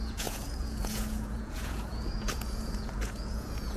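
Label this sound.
footsteps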